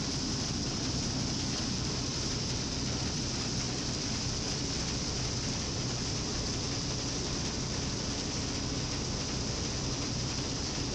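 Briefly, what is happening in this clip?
Claas Matador Standard combine harvester running steadily while cutting and threshing triticale, heard from its open operator's platform: an even, unbroken machine noise with a low hum and a high hiss.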